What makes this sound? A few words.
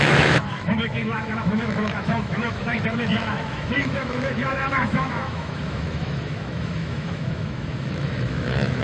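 dirt bike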